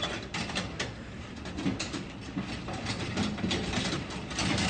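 Metal door latch and wooden door of a small pet kennel rattling and clacking as it is worked open by hand: a run of irregular clicks and knocks.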